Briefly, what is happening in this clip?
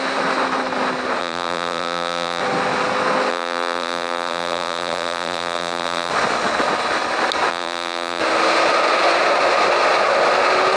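Onboard sound of a sport motorcycle at speed on a race track: a heavy rush of wind over the camera with the engine note rising and falling as the rider works through the corners.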